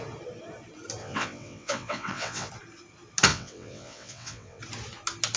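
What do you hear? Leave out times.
Small plastic wire-harness connectors being handled and pushed into the sockets of a Janome Secio 8200 sewing machine's circuit board: faint, irregular clicks and handling noise.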